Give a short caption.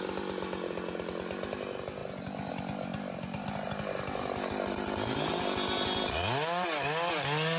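Large Husqvarna two-stroke chainsaw cutting into trembesi wood.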